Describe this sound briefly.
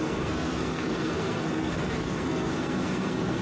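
Bombardier Q400's turboprop engines and propellers running, heard from inside the cabin while the plane moves on the ground.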